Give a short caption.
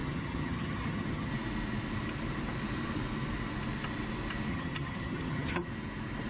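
Steady mechanical hum with a faint high whine.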